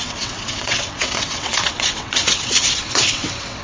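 Paper seed packet being handled, rustling and crinkling in a run of light, irregular crackles with a few sharper clicks.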